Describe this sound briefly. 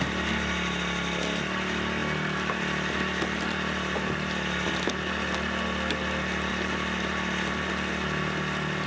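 Small gas engine of a Portable Winch capstan winch running steadily while it hauls a log up onto a trailer by rope.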